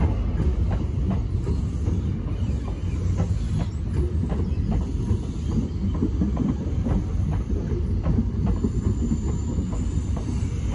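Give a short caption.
InterCity 125 high-speed train with Class 43 diesel power cars passing slowly round a curve.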